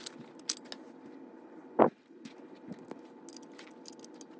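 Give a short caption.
Small metal parts of a brass HO model locomotive and tender clicking and tapping as they are handled, the drawbar fitted between them and a screwdriver worked on a screw.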